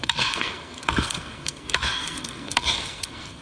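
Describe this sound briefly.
Fiskars Norden N10 axe striking wood over and over to split a piece of wood.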